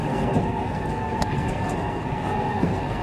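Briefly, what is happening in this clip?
Inside a Stockholm X10 commuter train running between stations: a steady rumble of wheels on track under a high, even electric whine.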